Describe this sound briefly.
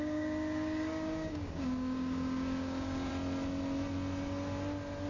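Ford Capri V6 race car engine under full throttle.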